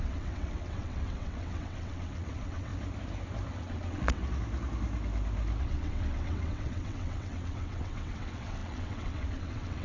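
Engine of the vehicle carrying the recorder running at low speed, a steady low rumble. A single sharp click about four seconds in.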